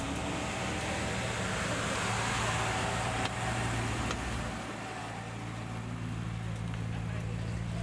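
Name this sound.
car engine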